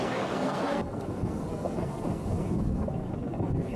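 Crowd chatter for about a second, then an abrupt cut to wind buffeting the microphone, an uneven low rumble over open water.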